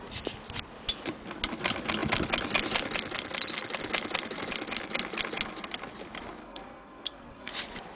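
Antique Husqvarna Freja hand-crank sewing machine stitching: a fast run of sharp mechanical clicks that thins out about six and a half seconds in, followed by a few lone clicks.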